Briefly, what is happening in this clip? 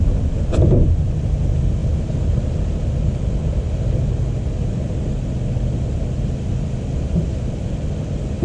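Loud, steady rumbling outdoor noise with a few sharp knocks from work on the roof sheathing.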